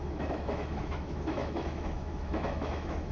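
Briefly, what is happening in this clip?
Diesel railcar running along the line: a steady low engine drone under rapid, irregular wheel clatter over the rail joints.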